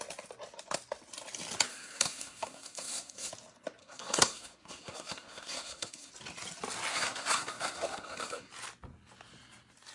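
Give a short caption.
A Mosaic NBA trading-card blaster box being torn open by hand: cardboard tearing and wrapping crinkling.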